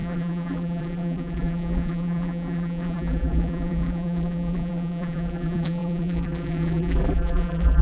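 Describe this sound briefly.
Light sport aircraft's propeller engine running, heard from inside the cockpit with wind and propeller noise.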